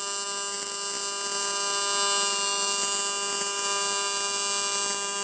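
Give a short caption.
A steady hum with a few light clicks.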